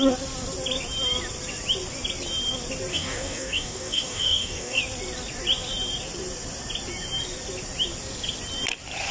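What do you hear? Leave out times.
Forest insects droning steadily with a high hiss.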